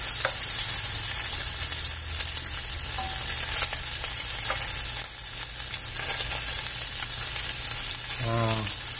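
Pork steaks sizzling steadily in a hot frying pan, with a few light clicks as a knife cuts the meat against the pan.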